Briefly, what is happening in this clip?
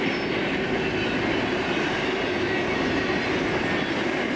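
Steel wheels of a BNSF intermodal freight train's cars rolling steadily past on the rails, loud and continuous.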